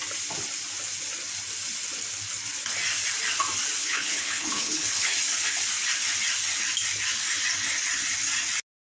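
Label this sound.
frying pan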